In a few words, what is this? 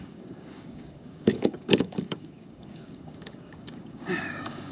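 knocks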